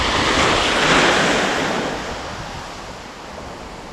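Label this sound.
surf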